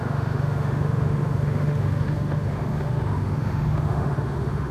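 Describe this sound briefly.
A steady low engine hum, running evenly at an unchanging pitch.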